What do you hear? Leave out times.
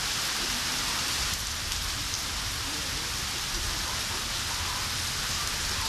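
Steady heavy rain falling straight down, with a low rumble of distant thunder underneath.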